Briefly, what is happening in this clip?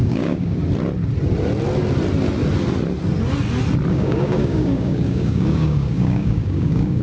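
A column of motorcycles riding past at low speed, many engines running at once, their pitches rising and falling as bikes come by and rev.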